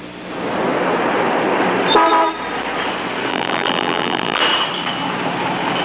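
Street traffic noise with a car horn sounding one short toot about two seconds in, and a sharp click a little after four seconds.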